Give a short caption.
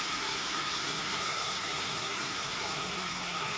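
Case 1107EX single-drum vibratory roller's diesel engine running steadily at a constant pitch.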